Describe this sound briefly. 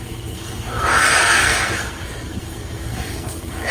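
A woman's heavy breathing during a bodyweight exercise.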